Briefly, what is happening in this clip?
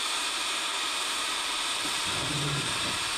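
Sentinel steam locomotive hissing steam steadily and loudly.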